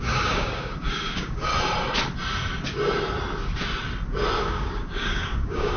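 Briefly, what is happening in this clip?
A man panting hard, winded after a set of kettlebell swings.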